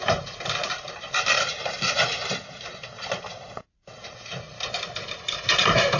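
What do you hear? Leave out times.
A cat's claws scratching and catching on a screen door's mesh as it climbs, with the door frame rattling: irregular clicks and scrapes throughout.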